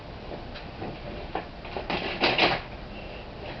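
A few soft rustles and light taps of sweet packets being handled on a table, loudest about two seconds in.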